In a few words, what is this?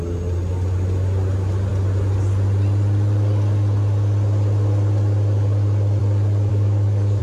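aircraft engine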